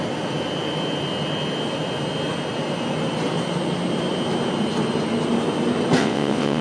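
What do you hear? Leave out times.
Electric-hauled PKP Intercity passenger coaches pulling out and gathering speed, a steady rumble with a slowly rising hum.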